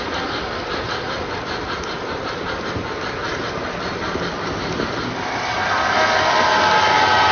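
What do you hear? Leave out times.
O gauge model passenger cars rolling along three-rail track with a steady running clatter.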